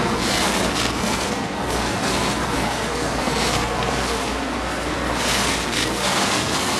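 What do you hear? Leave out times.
Busy city street ambience: a steady wash of traffic noise with a low hum and surging hiss from passing vehicles.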